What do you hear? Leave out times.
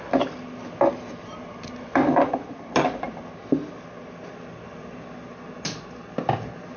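Irregular sharp knocks and clicks as chopped apple pieces and a knife are handled on a cutting board and moved into a glass bowl.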